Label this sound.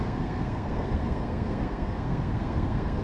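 wind noise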